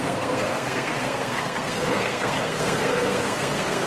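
Distant rally car engine running at speed across the course, its faint note shifting in pitch under a steady wash of background noise.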